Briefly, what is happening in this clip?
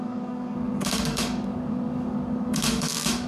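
MIG welder laying short plug welds into car-body sheet metal, filling drilled-out spot-weld holes.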